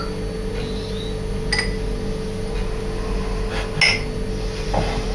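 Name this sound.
bowl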